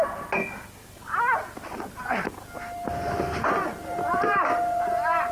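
A man's wordless cries and yells of pain, broken by a few sharp knocks. A steady held tone comes in about two and a half seconds in and carries on under the cries.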